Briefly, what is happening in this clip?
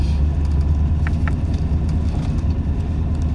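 Steady low rumble of a route bus's engine and tyres heard from inside the passenger cabin, with scattered faint ticks and rattles.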